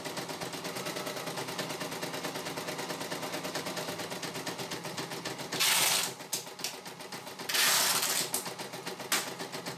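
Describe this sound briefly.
CNY E900 computerized embroidery machine stitching a design: a fast, even clatter of the needle.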